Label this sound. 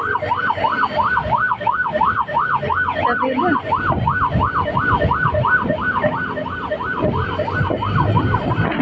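siren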